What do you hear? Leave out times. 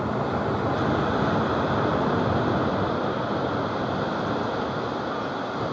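Sea surf on a sandy beach.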